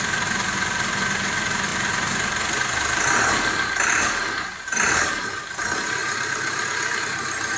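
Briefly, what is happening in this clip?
Dodge S56 minibus diesel engine idling after its first start following a rebuild and a fuel-pump overhaul.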